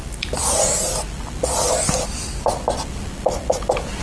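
Marker pen drawing on a whiteboard: two soft, longer strokes in the first half, then a run of short ticks as the pen touches and lifts off the board.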